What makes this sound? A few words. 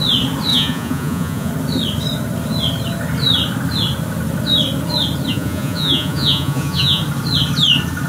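bird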